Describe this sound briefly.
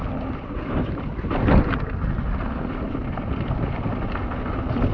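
Mountain bike riding down a wet trail, recorded on a GoPro: steady wind noise on the microphone over the rumble and rattle of the bike on rough ground.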